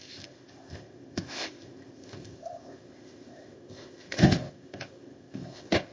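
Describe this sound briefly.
Hands rubbing and tossing boneless pork ribs in brown sugar and dry rub inside a plastic mixing bowl. A few separate knocks come first.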